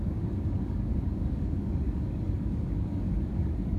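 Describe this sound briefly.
Steady cabin noise of an Airbus A320 on final approach, heard from a window seat over the wing: a low rumble of the engines and airflow, with faint steady tones above it.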